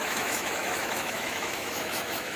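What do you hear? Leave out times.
Diesel tractor engine running, its sound swelling and easing.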